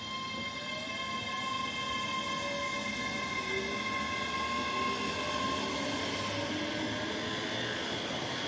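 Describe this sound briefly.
ScotRail Class 385 electric multiple unit pulling away and passing close by: the whine of its traction equipment rises slowly in pitch as it gathers speed, over a running noise from wheels on the rails that grows louder as the carriages go past.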